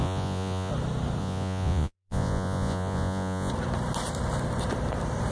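Steady outdoor background noise with a low, engine-like hum. The sound drops out briefly about two seconds in, and afterwards the steady noise carries a couple of faint, distant knocks.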